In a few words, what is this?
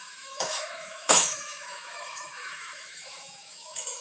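frying food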